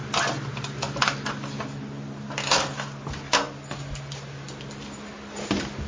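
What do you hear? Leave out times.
Irregular knocks, bumps and rustling from someone climbing down out of an attic.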